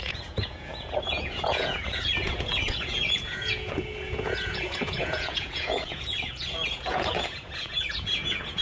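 Many small birds chirping continually with quick, high-pitched calls, and one brief, louder noise about seven seconds in.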